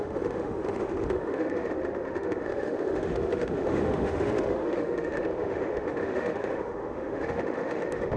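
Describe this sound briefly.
Longboard wheels rolling fast on asphalt downhill.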